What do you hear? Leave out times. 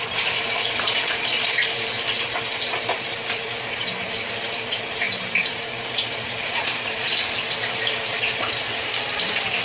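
Firm tofu frying in hot cooking oil.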